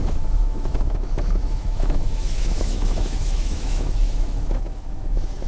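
Jeep Gladiator driving on an unpaved forest road: a steady low rumble with wind buffeting the microphone, and scattered knocks and rattles.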